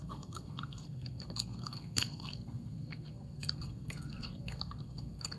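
Gum being chewed close to the microphone: faint, irregular clicks and smacks, with one sharper click a little over one and a half seconds in.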